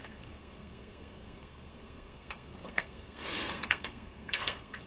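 Light clicks and rustling of plastic XT60 battery connectors and their wire leads being handled, with a few sharp clicks and a short rustle about three and a half seconds in.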